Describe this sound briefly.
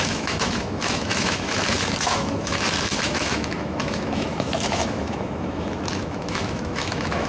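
Plastic zip-top bag crinkling and rustling as it is handled, with scattered sharp clicks and knocks.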